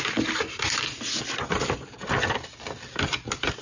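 A folded sheet of printer paper being unfolded and handled, rustling in irregular bursts with small clicks, loudest about a second in.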